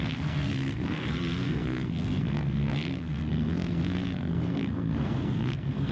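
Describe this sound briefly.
Kawasaki four-stroke motocross bike engine revving hard and easing off over and over, pitch climbing and dropping as it accelerates, shifts and backs off around the track.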